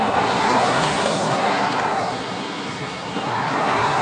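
Rushing noise of a passing vehicle, swelling about half a second in, easing, and swelling again near the end.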